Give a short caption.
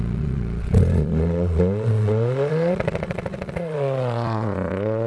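Toyota GR Yaris's turbocharged 1.6-litre three-cylinder, breathing through an Eventuri carbon intake and an OPF-delete, non-resonated, non-valved Bastuck/Ragazzon exhaust. It first pulls through the gears, its pitch climbing and dropping back at each shift.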